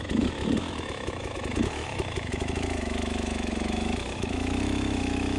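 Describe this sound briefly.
KTM 300 EXC two-stroke enduro engine catching and starting right at the outset.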